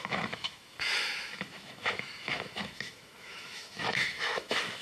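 Black plastic lid of an electric gel nail polish remover unit being fitted back on by hand: a run of small, sharp plastic clicks and short scrapes, with a cluster of clicks about four seconds in.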